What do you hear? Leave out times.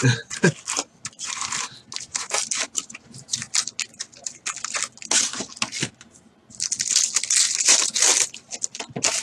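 Foil wrappers of trading-card packs being torn open and crinkled, in several separate bursts, with short clicks of cards being handled in between.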